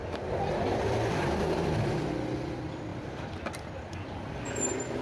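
A motor vehicle passing by, its engine noise swelling over about two seconds and then slowly fading.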